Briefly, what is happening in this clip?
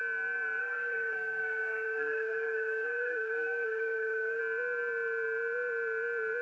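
FT8 digital-mode signals in a ham radio receiver's audio on 20 metres, faint.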